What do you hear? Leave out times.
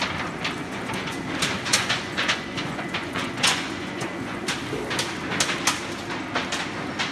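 Roll-forming machine running, its ridged steel rollers pressing coated steel sheet into corrugated roofing, with a steady mechanical noise broken by frequent irregular metallic clanks and rattles and a faint steady whine.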